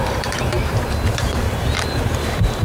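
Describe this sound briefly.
Footsteps on the forest floor: scattered, irregular sharp snaps and clicks of twigs and dry leaves.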